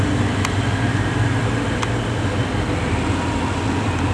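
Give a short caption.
Several motorcycle engines running at low speed together, their notes rising and falling gently with the throttle during slow tight maneuvering.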